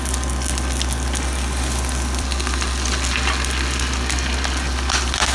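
Veggie bacon, onions and garlic sizzling in olive oil on an electric indoor grill's hot griddle plate as oil-sprayed romaine lettuce halves are laid down on it; a steady sizzle, then sharp crackling pops from about five seconds in.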